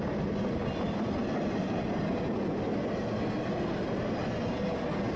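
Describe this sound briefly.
Freight train of piggyback flatcars loaded with truck trailers rolling past at close range: a steady, loud rumble and rattle of steel wheels on the rails, with a faint high wheel squeal running through it.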